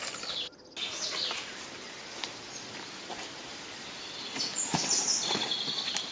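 Birds singing in the woods, with handling noises as a foam sleeping mat is set down and unrolled, including a sharp knock about four and a half seconds in.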